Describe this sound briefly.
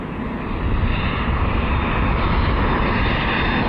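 McDonnell Douglas MD-80-series jet airliner on landing approach, its rear-mounted jet engines passing the microphone.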